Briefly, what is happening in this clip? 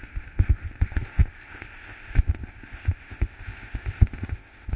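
Scott Gambler 10 downhill mountain bike bouncing down a rocky trail at speed: the rattle and sharp knocks of the bike over rocks and roots, under a heavy wind rumble on a helmet-mounted microphone.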